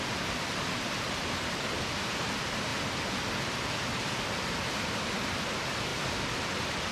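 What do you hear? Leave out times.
Small waterfall tumbling over rocks and fallen logs: a steady, even rush of water.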